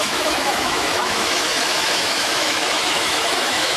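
Four-spindle CNC wood router running with one spindle lowered into a wooden panel, a steady, even hiss with no clear pitch.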